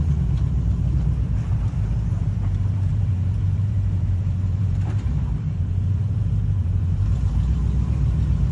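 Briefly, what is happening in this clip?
Off-road square-body wrecker's engine running as it crawls along a muddy trail.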